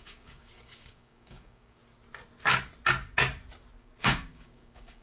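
Hard plastic toploader card holders clacking together and knocking on a wooden tabletop as a stack is gathered up: a few clacks about three seconds in and a sharper knock just after four seconds, over a faint steady hum.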